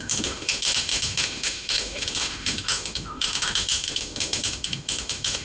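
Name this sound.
dough rolling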